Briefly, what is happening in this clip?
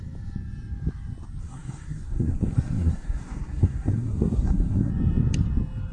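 Wind buffeting the microphone in uneven gusts, with a faint steady whine above it that fits the model aircraft's electric motor and propeller.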